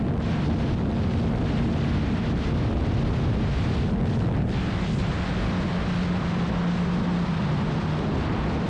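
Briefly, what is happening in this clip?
Turbocharged Yamaha Sidewinder snowmobile running at speed, its engine a steady drone under heavy wind rush on the microphone.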